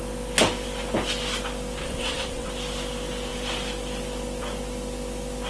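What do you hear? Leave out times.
Steady electrical hum with a few knocks and clicks.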